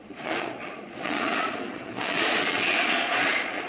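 Audience applause, a dense even clatter of clapping that swells about a second in and grows louder again about two seconds in.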